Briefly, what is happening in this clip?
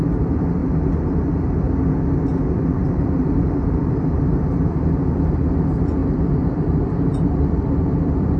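Steady airliner cabin noise in cruise inside an Airbus A321.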